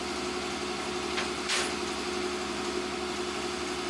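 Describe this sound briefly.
Flatbed tow truck's engine idling steadily, a constant even hum.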